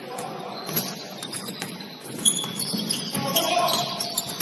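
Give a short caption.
Basketball game sounds in a gym: a basketball bouncing on the hardwood court in scattered single knocks, short high squeaks of sneakers on the floor, and players calling out.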